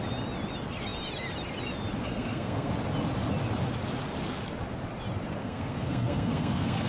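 Waves washing in with wind, one wave surging louder about six and a half seconds in. A few faint high chirps about a half to two and a half seconds in.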